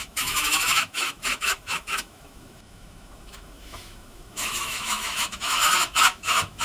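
Cordless drill-driver driving screws through a metal drawer slide rail into pine, in two spells of short stop-start bursts.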